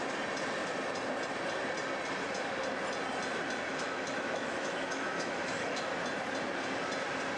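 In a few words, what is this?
freight train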